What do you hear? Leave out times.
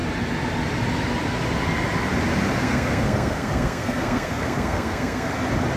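Rubber-tired Montreal Metro train running through the station.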